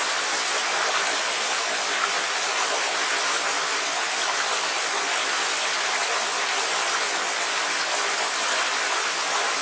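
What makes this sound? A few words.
stream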